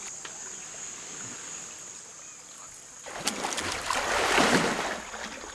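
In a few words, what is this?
crocodile splash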